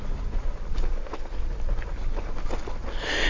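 Wind buffeting and riding rumble on a chest-mounted action camera's microphone as an e-bike rolls over rough, sandy ground, with a few faint knocks.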